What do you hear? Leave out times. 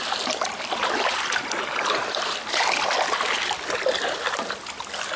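Kayak paddle strokes.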